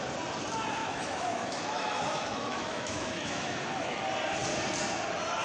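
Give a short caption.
Dodgeballs bouncing and smacking off a gym floor during play, with players' voices shouting and calling over one another throughout, echoing in a large hall.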